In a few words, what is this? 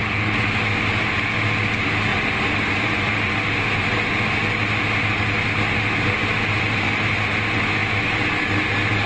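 aircraft engine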